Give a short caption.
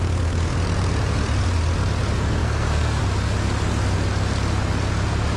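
An off-road vehicle's engine running steadily under way, a continuous low drone with a hiss over it.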